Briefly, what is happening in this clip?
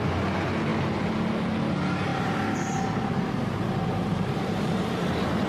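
Steady street traffic noise from cars and motorcycles passing on a busy road, with engines humming under it.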